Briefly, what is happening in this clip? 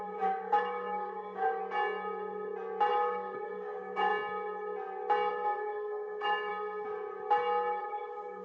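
Church bells in a tower ringing to call people to a church service: an even, unbroken run of strokes, each ringing on into the next over a steady low hum.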